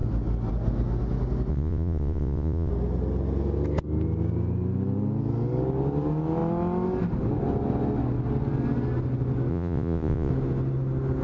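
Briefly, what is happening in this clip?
Motorcycle engine running under way on a group ride.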